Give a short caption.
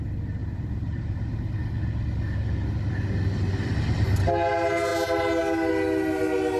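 CN AC44C6M diesel locomotive rumbling as it approaches.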